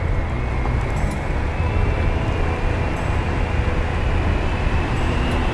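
Steady riding noise from a Honda Trail CT125: wind rumbling on the microphone over the bike's small air-cooled single-cylinder engine running at an even pace.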